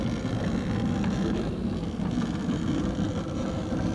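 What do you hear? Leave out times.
0e-scale narrow-gauge model train rolling past on its track: a steady low rumble of the wheels and running gear, with a few faint clicks scattered through it.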